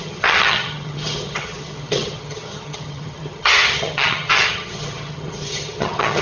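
Long wooden spear shafts clacking against each other in sparring: one sharp knock about half a second in, three quick knocks near the middle, and two more near the end, each ringing out briefly over a steady low hum.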